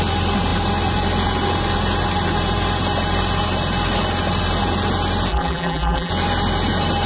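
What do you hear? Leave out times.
Tractor engine running at a steady speed, powering a tractor-mounted KIRPY asparagus harvester, with an even, unchanging note and no revving.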